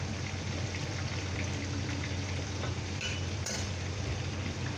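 Chicken wings deep-frying in hot oil in a wok, a steady crackling sizzle. A little past three seconds in, two sharp knocks about half a second apart come from the metal spatula against the wok.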